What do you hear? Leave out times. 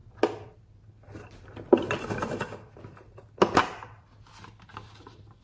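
Hands handling small toy cases: sharp clicks and clacks of a plastic compact and a metal pencil tin being snapped and opened, with rattling and shuffling of loose small contents between them.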